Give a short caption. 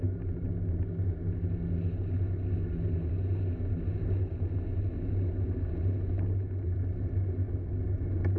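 Scooter engine running steadily at an even cruising speed, heard from on board the moving scooter, with a low, constant hum.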